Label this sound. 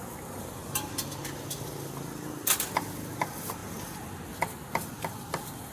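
knocking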